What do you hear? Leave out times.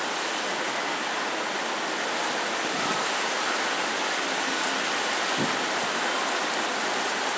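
Steady rain falling, an even continuous hiss.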